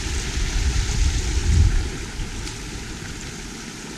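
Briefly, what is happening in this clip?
Small woodland brook running steadily, heard as an even rushing hiss.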